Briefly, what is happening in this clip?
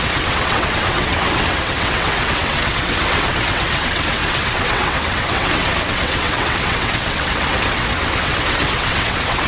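Tube well outlet pipe gushing a heavy jet of water into a brick tank and over a dog standing in it: a steady rushing splash with a low hum underneath.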